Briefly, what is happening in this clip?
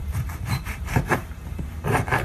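A knife sawing through crusty bolillo rolls on a plastic cutting board: a run of short, irregular scraping strokes as the blade cuts the crust.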